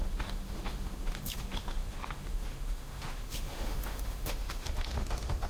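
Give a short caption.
Close-up chewing and biting of a soft chocolate cream roll cake: many quick, irregular wet mouth clicks and smacks.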